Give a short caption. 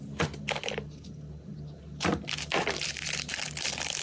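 Rifle parts handled in a foam-lined plastic hard case: scattered clicks and knocks of plastic and metal pieces being lifted and set down.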